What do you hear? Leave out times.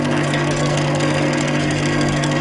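Industrial refrigeration plant running: a steady machine hum with several constant tones over a dense noisy bed.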